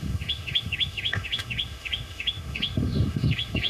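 A bird repeating a short chirp over and over, about four a second, while a knife cuts and taps on a wooden board, giving light irregular knocks and a couple of sharp clicks.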